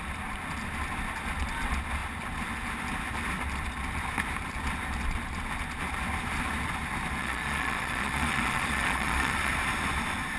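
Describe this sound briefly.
Steady wind rushing over a GoPro camera's microphone on a moving road bicycle, with road and tyre hiss underneath.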